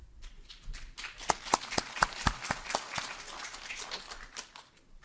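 Audience applause: many hands clapping, a dense patter with a few sharp claps standing out, swelling in the first seconds and dying away near the end.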